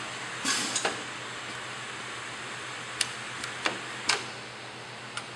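An automated thick film screen printer with its stack loader running: a steady low hum with several sharp mechanical clicks and clacks at irregular intervals as the mechanism cycles.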